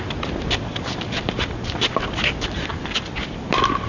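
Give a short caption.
Footsteps of players moving on a hard outdoor pickleball court, with three sharp pops of a plastic pickleball.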